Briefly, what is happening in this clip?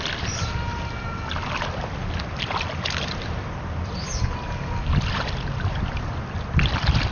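Shallow lake water splashing and sloshing as a person wades in and works a chunk of concrete rubble loose from the bottom by hand, with many short splashes.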